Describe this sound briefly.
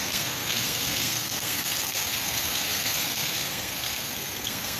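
Heavy rain falling steadily, a dense even hiss of drops on leaves, grass and wet paving, with one sharper tick late on.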